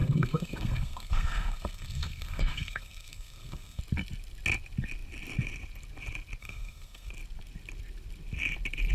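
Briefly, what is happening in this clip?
Underwater noise.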